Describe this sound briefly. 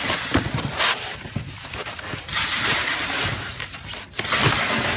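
Cardboard box flaps and foam padding being handled around a packed barber chair: irregular rubbing, scraping and rustling.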